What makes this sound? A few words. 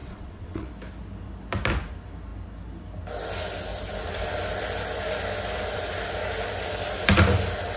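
tap water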